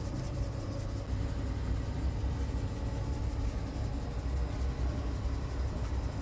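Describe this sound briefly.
Steady low rumble and hum of bakery machinery such as the oven's burner and motor, running without a break.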